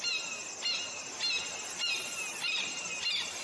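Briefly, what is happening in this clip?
Red-shouldered hawk calling in series of loud screams, each falling in pitch.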